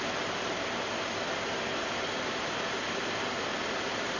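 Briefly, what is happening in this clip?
Helicopter in flight, heard from inside the cabin: a steady, even rush of engine and airflow noise with a faint steady tone running through it.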